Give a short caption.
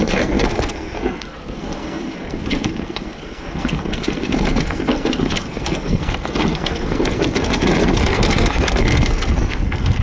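Downhill mountain bike ridden fast down a rough dirt forest trail: tyres rolling over dirt and roots, with a constant clatter of small knocks and rattles from the bike and a heavy rumble on the camera's microphone, its loudness surging and dipping with the terrain.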